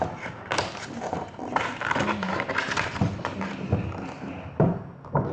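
Pages of a picture book being turned and handled close to the microphone: paper rustling with scattered sharp taps and knocks, busiest a couple of seconds in.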